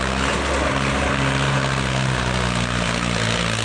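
Swaraj 855 tractor's three-cylinder diesel engine running hard during a rear-wheel wheelie stunt, its revs shifting up and down several times.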